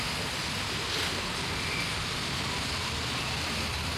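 City street traffic noise: passing cars and motorbikes, a steady low rumble.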